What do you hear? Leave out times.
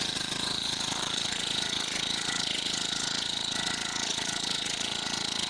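A shop power tool runs steadily with a loud high-pitched whir.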